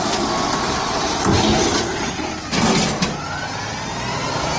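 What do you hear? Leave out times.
Automated side-loader garbage truck at a curbside stop.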